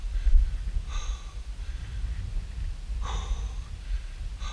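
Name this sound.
breathing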